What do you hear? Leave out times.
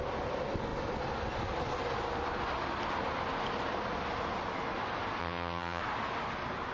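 A double-trailer road train on an A-converter dolly reversing: a steady rumble of the rig and its tyres rolling on pavement, with faint wavering squeals from the running gear.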